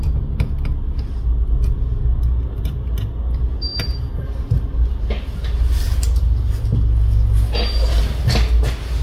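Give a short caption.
Small clicks and taps of tweezers and fingers placing and pressing strips of double-sided adhesive tape onto a phone's battery bay, over a steady low hum.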